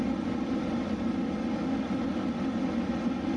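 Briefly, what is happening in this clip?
Electric commuter train running, heard from inside the carriage: a steady rumble and hum with no change in speed that can be heard.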